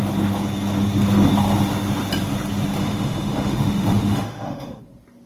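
Siemens iQ100 front-loading washing machine in its main wash, its drum turning the laundry over a steady motor hum. Near the end the drum winds down and stops, leaving near silence.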